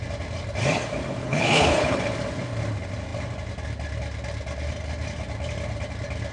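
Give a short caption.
Exhaust of a 1972 Dodge Dart Swinger's 360 small-block V8 with a 284/484 Mopar Performance purple shaft cam, running through stock manifolds and 2.5-inch pipes into dumped 40-series Flowmaster mufflers. It idles and is revved repeatedly, in several short blips and three longer revs that rise and fall back to idle.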